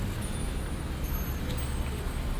the flower market on a sunday morning - tourists shopping, several languages - in the distance the hooting of a boat on the nearby heerengracht channel
international city scapes - social ambiences and topographic field recordings